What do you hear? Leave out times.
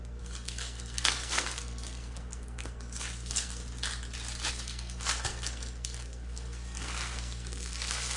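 Foil Topps Chrome trading-card pack wrappers crinkling and tearing open in irregular bursts as the packs are opened and the cards handled, over a steady low hum.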